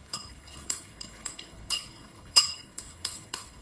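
A metal spoon clinking and scraping against a bowl and the pan rim as toasted nuts are tipped into a pan of simmering carrot halwa: about ten sharp clinks at irregular intervals, the loudest about two and a half seconds in.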